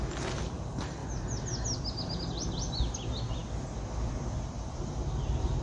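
A songbird sings one short phrase of quick notes, each sliding down in pitch, about a second in, over a steady low outdoor rumble.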